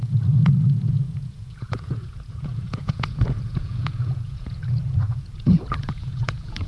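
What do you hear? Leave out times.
Muffled underwater sound of shallow sea water moving.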